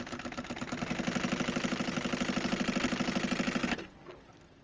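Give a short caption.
Juki industrial sewing machine running at speed, stitching with a rapid, even clatter over a steady hum.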